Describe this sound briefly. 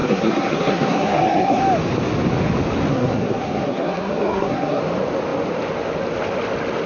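Ocean surf rushing and breaking, with wind buffeting the microphone.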